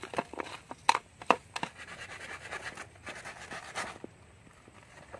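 Hands mixing spiced crab and snail pieces on a plate: a run of sharp clicks and scratches, loudest about half a second in. Then softer rustling as a knife cuts a banana leaf.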